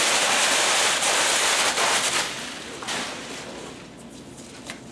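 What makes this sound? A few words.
plastic bag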